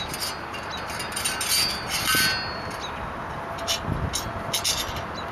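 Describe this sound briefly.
Metal clicks, clinks and scrapes as the thin whip of a large coil CB antenna is slid and worked in the antenna's metal top fitting.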